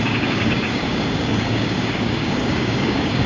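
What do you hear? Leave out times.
Steady rain falling and wind blowing through coconut palms, an even rushing hiss. A few brief, faint trills break through at intervals.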